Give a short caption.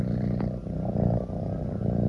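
A British Shorthair tabby kitten purring close up, a steady rumbling purr that swells and fades with each breath.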